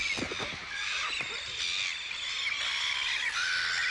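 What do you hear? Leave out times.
Black-billed gull colony calling: many overlapping high, harsh calls and squeals from adults and downy chicks, some trilling. It is the noise of squabbling at the nests, as chicks stray into nests where they are not their parents' own.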